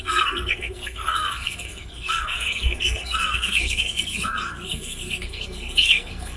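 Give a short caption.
A large flock of crowded chicks peeping continuously in a dense, high chorus.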